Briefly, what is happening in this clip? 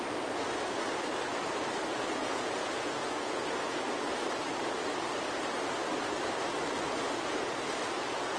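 Whitewater churning in a river hole, a steady rushing that stays the same throughout.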